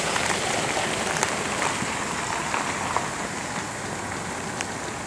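A swarm of plague locusts flushed up from the grass, their wings making a dense, even hiss scattered with many small ticks, easing a little in the second half.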